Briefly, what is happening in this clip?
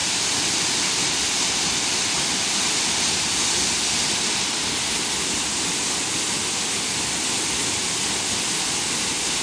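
Waterfall plunging into a rock pool: a steady, unbroken rush of falling water.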